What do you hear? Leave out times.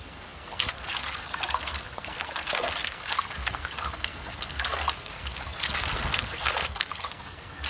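Steady low rumble of a passing container ship, with water from its wake washing and splashing in irregular surges.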